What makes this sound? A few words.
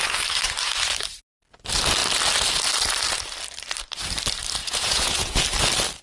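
paper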